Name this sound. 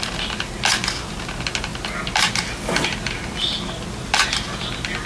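clicks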